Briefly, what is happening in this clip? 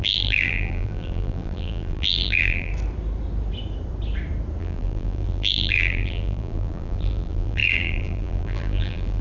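Caged red-whiskered bulbul (chào mào, white-cheeked) singing.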